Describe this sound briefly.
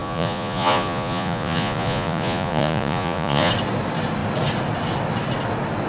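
Spatula stirring and scraping masala-coated chicken around a stainless steel wok, in several short strokes.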